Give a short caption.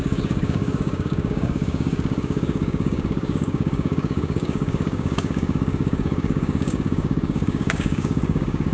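A small engine running steadily throughout, with scattered crackles and snaps from grass and mud being pulled by hand.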